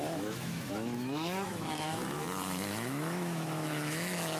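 Autocross race car engines revving hard under the throttle. The pitch climbs about a second in, drops near two seconds, then climbs again and holds high toward the end.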